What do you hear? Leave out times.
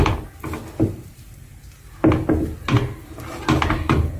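Wooden spoon stirring cooked rice and peas in a pan.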